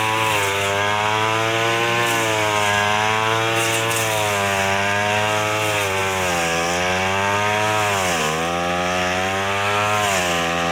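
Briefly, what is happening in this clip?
Backpack brush cutter's small petrol engine running at high speed while cutting grass and weeds.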